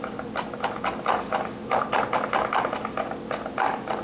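Chef's knife pivoting on its tip and chopping down through garlic cloves onto a wooden cutting board, mincing them: quick, uneven knocks, about three a second.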